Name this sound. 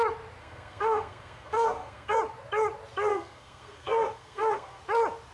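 dog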